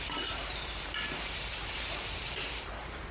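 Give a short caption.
Meat and fried onions sizzling in an aluminium pot while a perforated metal spoon stirs them, with several sharp clinks and scrapes of the spoon against the pot.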